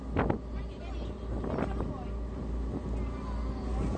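Small car ferry's engine running at a steady pitch during the crossing, with wind buffeting the microphone.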